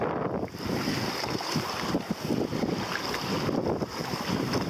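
Strong wind buffeting the microphone over choppy water splashing around a kayak as it is paddled.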